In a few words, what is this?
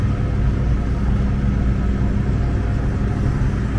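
motor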